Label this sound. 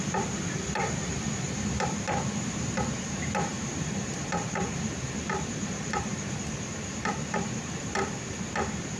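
ticking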